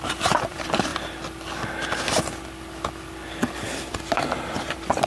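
Trading cards being handled and shuffled in the hands: scattered faint clicks and light rustles of card stock, over a low steady hum.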